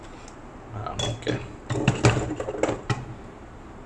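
Lehui Kriss Vector V2 gel blaster being set down on a stainless-steel kitchen scale: a run of sharp plastic clacks and knocks against the metal platform from about one to three seconds in.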